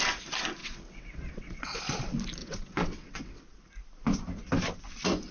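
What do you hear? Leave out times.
Irregular knocks, thuds and clatter of gear being handled in the back of a box truck: the rear door, footsteps on the metal step and cargo floor, and buckets and tools being shifted about.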